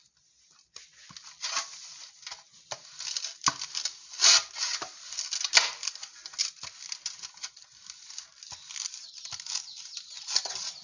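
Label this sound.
kneading dough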